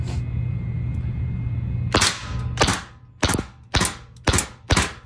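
Glock G44 .22LR pistol fired rapidly through a Nelson Precision Little Spoon silencer with subsonic Winchester Super Suppressed ammunition: seven suppressed shots about half a second apart, starting a little over one and a half seconds in. A steady low hum runs before the shooting starts.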